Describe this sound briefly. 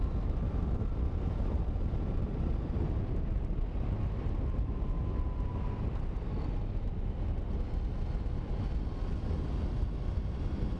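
Riding on a Yamaha MT-09's 847 cc three-cylinder engine, with heavy wind rush over the action camera's microphone covering most of the engine note.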